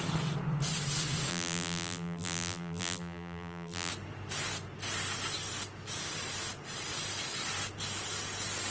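Aerosol brake cleaner spraying through its straw nozzle in long hisses with several short breaks, degreasing a motorcycle kickstand.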